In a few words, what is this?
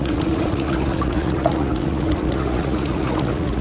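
water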